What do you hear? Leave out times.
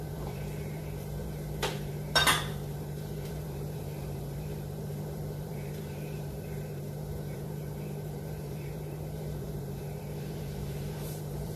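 Metal kitchenware clattering a few times.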